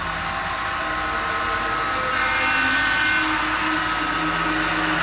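HO-scale Athearn Genesis MP15AC model locomotive's DCC sound decoder playing its diesel switcher engine sound through the model's small speaker, mixed with the running of the model on the track. It grows louder as the locomotive comes closer.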